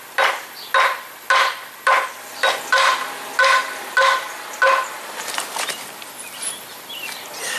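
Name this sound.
drill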